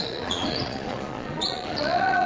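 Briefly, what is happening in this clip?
A basketball dribbled on a hardwood gym floor during a game, with spectators' voices and chatter in a large, echoing gym.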